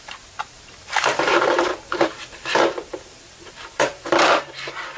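Two Insteon six-button keypad wall switches being handled and set down on a table: a series of irregular knocks and clatters from their plastic housings and metal mounting straps, the loudest near the middle.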